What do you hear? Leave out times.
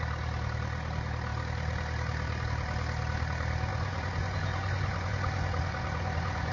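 Fordson E27N tractor engine running steadily while pulling a plough, growing gradually louder as the tractor comes closer.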